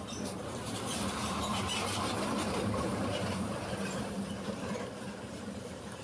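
A motor vehicle passing close by: its engine and tyre noise swell to loudest about one and a half to two and a half seconds in, then fade.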